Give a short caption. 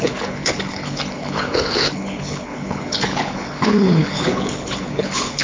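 Close-up eating sounds: noodles slurped and food chewed, with a steel spoon and fork tapping and scraping a ceramic soup bowl in scattered light clicks.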